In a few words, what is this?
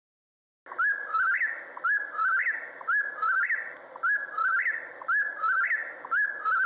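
bird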